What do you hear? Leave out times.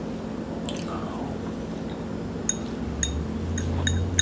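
Eating sounds: chewing.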